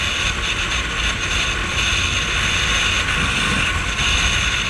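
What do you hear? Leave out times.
Suzuki Bandit 1250S inline-four motorcycle engine accelerating.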